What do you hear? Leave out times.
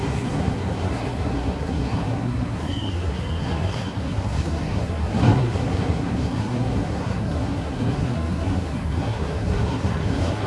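A long freight train of autorack cars rolling slowly past at close range: a steady rumble of wheels on rail, with an occasional louder knock.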